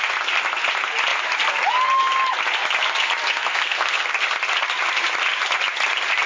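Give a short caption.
Theatre audience applauding steadily.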